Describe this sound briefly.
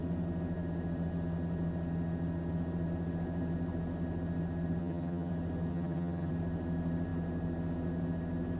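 Steady mechanical hum made of several constant tones over a noisy haze, unchanging throughout.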